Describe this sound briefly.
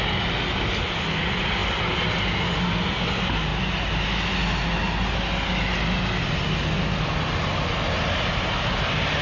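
Steady low rumble of distant jet aircraft at an airport, with an even hiss of rain over it and faint rising and falling engine whine.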